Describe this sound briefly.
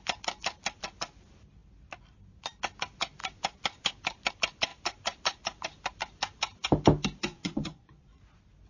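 Wire balloon whisk beating hand cream in a white glass bowl.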